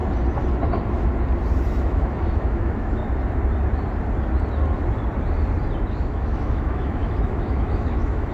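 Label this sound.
ambience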